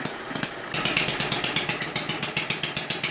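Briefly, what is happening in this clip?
Small four-stroke model hit-and-miss engine with spark ignition running, fuelled on lighter fluid.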